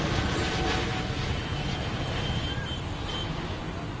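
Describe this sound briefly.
Twin-engine jet airliner's engines climbing away after takeoff.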